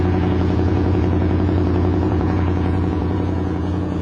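An engine running steadily with a low, even drone.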